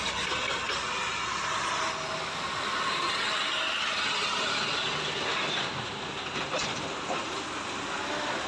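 Heavy diesel engines of trucks and a tracked excavator running, a steady mechanical noise with a few sharp knocks about a second in and again near seven seconds.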